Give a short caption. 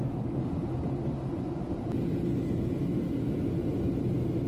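Steady airliner cabin noise in flight.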